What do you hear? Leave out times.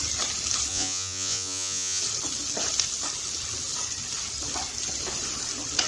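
Chopped shallots, ginger, garlic, green chillies and curry leaves sizzling steadily in hot coconut oil in a clay pot, while a wooden spatula stirs them, scraping and tapping against the pot now and then.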